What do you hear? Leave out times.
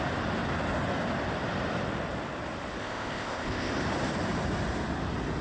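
Atlantic Ocean surf.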